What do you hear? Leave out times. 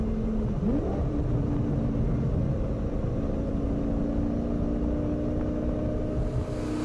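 Twin-turbo Lamborghini Gallardo V10 cruising steadily.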